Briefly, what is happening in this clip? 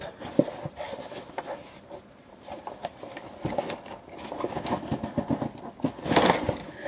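A small cardboard box being handled and worked open: faint, irregular scraping, rustling and light taps of fingers on the cardboard.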